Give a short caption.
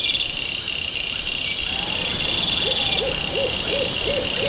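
Night-time insects trilling steadily in a repeating pattern.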